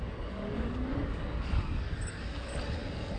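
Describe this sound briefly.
A Canyon Torque full-suspension mountain bike being ridden on pavement.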